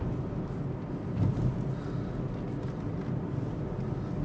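Steady low hum of a car's engine and tyres heard from inside the moving car, swelling briefly about one and a half seconds in.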